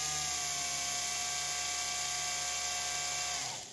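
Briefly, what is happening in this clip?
A 1x30 belt grinder's variable-speed motor and belt switch on suddenly with a steady hiss.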